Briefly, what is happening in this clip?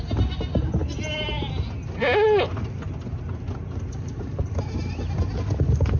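Goats bleating repeatedly, a dozen or so wavering calls, some in quick pairs, over the light pecking clicks of pigeons eating seed.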